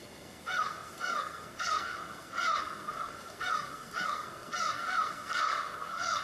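A crow cawing over and over, a run of short, harsh, downward-bending caws at roughly two a second, starting a little under a second in.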